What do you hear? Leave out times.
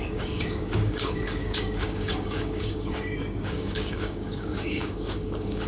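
Eating by hand: chewing.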